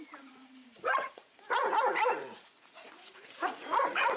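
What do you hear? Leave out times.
Dogs barking.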